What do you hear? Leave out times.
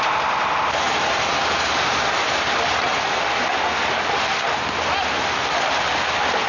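Fire engines running at a fire scene: a steady engine and pump hum with a held whine, changing abruptly several times as the shot changes.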